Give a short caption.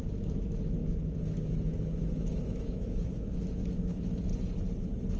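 Steady engine hum and road rumble of a vehicle driving, heard from inside the cab.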